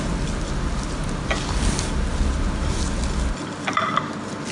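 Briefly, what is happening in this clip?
Light clinks of china plates and bowls and the faint rustle of crisp fried onions being scooped up by hand and dropped onto mashed lentils.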